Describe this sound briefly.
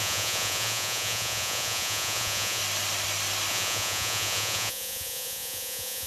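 Toolpost grinder, a small pink stone spun at about 11,000 rpm by a flexible shaft, grinding the inside faces of a spinning lathe chuck's jaws to true them, with a steady loud hiss over the lathe's hum.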